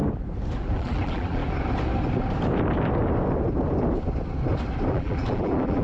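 Rumble of an alpine coaster sled running along its rail at speed, with short clicks and rattles, and wind buffeting the microphone.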